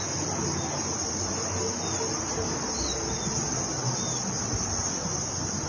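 Steady high-pitched chorus of insects trilling without pause, with a few faint chirps over it.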